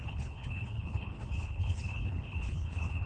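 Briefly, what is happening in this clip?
Crickets chirping in a faint, steady high trill, over a low background rumble.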